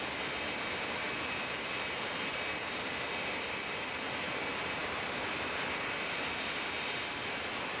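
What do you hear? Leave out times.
Jet dragsters' turbine engines running at the starting line before launch: a loud, steady rush with a high, unwavering whine over it.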